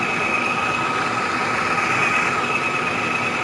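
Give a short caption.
Electric food processor running steadily, its motor whining as the blade blends chicken mince with chopped onion and spices into kofta mixture.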